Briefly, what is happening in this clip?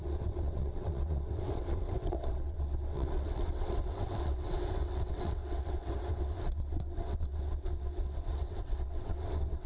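Steady wind rush buffeting the microphone, mixed with tyre and drivetrain noise from a road bike ridden at race speed.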